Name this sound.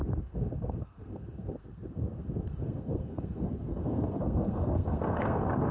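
goose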